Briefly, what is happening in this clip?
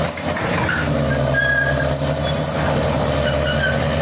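Caterpillar D6 crawler bulldozer working: its diesel engine labours under load.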